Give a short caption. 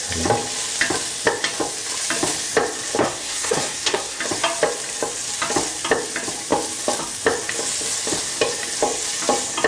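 Chopped onion pieces sizzling in hot oil in a pan, a steady frying hiss.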